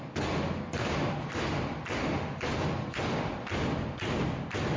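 Heavy thumps repeating in a steady rhythm, about two a second, over a loud continuous din. The thumps start suddenly.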